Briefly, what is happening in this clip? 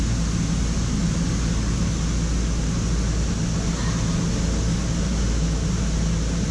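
Loud, steady low rumble and hiss with no clear events.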